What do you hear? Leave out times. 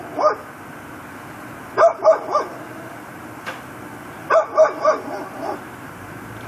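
Pit bull barking over and over in short clusters of two to four barks.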